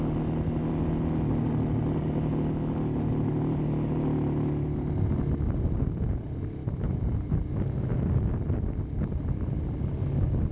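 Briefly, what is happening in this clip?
Kawasaki D-Tracker's single-cylinder four-stroke engine running under way.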